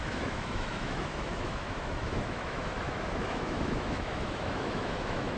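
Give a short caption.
Rough Black Sea surf: waves breaking and washing up the shore in a slight storm, with strong wind buffeting the microphone.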